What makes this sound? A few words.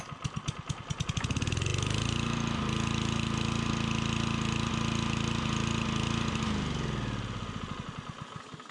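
lawn mower engine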